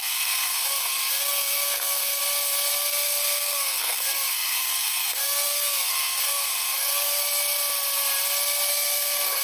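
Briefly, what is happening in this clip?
Bench-mounted angle grinder grinding a small steel plate held against its disc, with a steady motor whine whose pitch dips each time the steel is pressed in, and a hiss of grinding.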